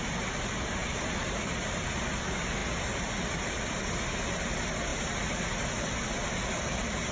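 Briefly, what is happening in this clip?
Steady, loud rush of wind and engine noise inside a military cargo aircraft's hold with the rear ramp open in flight.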